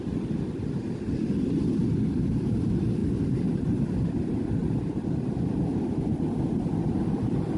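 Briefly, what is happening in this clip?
Ocean surf breaking on a sandy beach.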